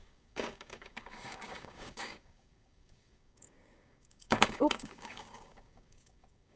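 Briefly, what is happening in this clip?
Rustling and crinkling as costume jewelry pieces are handled and sorted in a box, in two bursts.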